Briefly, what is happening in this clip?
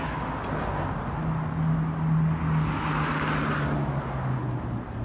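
A motor vehicle driving past on the street.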